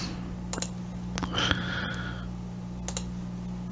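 A few faint computer mouse clicks, spaced irregularly, over a low steady hum.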